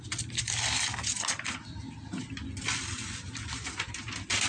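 Sheets of handwritten lined paper rustling and crinkling as a page is turned over, in a few short crackly spells.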